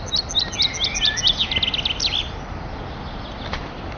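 A songbird sings one phrase of high, quick repeated notes that speed up into a trill and stop about two and a half seconds in.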